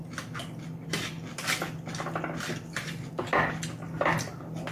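Eating utensils clinking and scraping against red plastic food trays and glass jars, in scattered small clicks with the sharpest clacks about three and a half and four seconds in, over a steady low hum.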